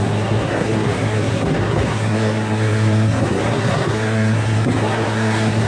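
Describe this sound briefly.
Motorboat engine running steadily at speed, with water rushing in the churning wake and wind buffeting the microphone.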